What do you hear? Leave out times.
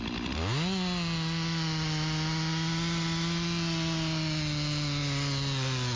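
Gas chainsaw cutting into an oak trunk.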